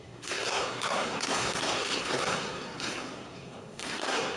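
Daisy BB guns firing along the firing line: about ten sharp pops at irregular intervals, several shooters at once, with a lull of a second or so before a few more near the end. Each shot rings briefly in a large hall.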